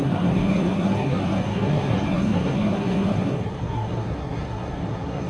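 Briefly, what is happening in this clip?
Diesel railcar (JR West KiHa 120) under way, heard from inside the cabin: the engine runs with steady wheel-on-rail rumble.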